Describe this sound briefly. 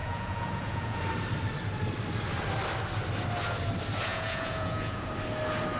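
Boeing 777-200F freighter's twin GE90 turbofans at takeoff thrust, growing louder as the jet rolls down the runway and lifts off. A high engine whine holds steady.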